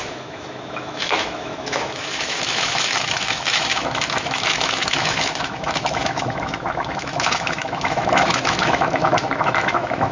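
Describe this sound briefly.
Kitchen work.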